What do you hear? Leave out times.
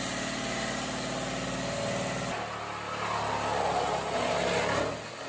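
Power tools cutting through a car's steel body.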